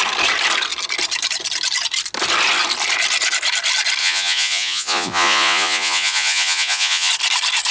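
Wet, soapy hands rubbing and scrubbing small plastic puzzle pieces in warm water, washing the grease off them: a continuous rasping rub of quick strokes, with two short breaks.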